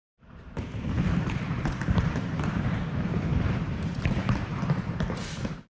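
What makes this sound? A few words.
hall ambience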